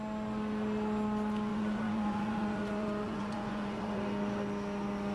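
Electric radio-controlled model airplane's motor and propeller making a steady, pitched buzz as it flies an aerobatic maneuver overhead, getting louder about half a second in.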